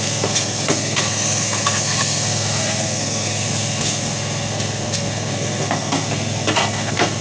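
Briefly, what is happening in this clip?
Butter sizzling steadily in a frying pan under toasting pav buns. A metal spatula scrapes and taps against the pan several times as the buns are pressed and turned.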